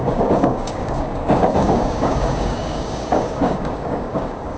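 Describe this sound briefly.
Tram running along its track, heard from on board: a steady low rumble with irregular wheel knocks.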